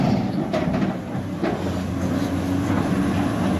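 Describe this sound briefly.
Caterpillar 329D excavator's diesel engine running steadily as the machine swings.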